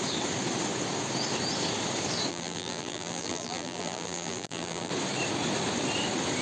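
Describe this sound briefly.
River in heavy flood: fast, turbulent floodwater rushing in a steady roar.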